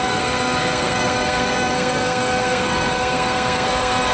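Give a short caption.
Model FPV plane's motor and propeller running at steady throttle with an even whine over a constant rush of air.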